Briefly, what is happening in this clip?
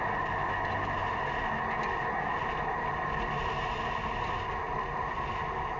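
Dragster rolling slowly, heard onboard.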